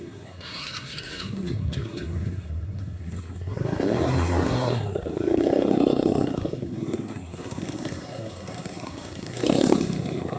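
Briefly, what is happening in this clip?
ATV (quad bike) engines running and revving in repeated swells that rise and fall in pitch.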